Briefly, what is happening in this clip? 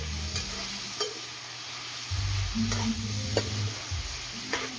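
Pork pieces sizzling in hot oil in a wok, being browned, while a spatula stirs and turns them, with frequent short clicks and scrapes of the spatula against the pan.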